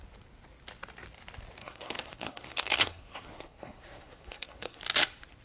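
Fabric of a Honl Traveller8 collapsible softbox rustling and its hook-and-loop fastening crackling as it is worked onto the head of a flash by hand, in two bursts of crinkling, the loudest about two and a half seconds in and another about four and a half seconds in.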